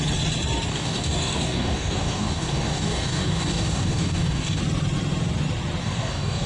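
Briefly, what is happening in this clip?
Street traffic noise with a steady low engine rumble from motor vehicles running close by.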